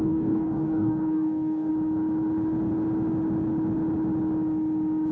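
Small electric-powered FPV flying wing in cruise flight, heard onboard: one unchanging motor-and-propeller hum at steady throttle over rushing airflow noise.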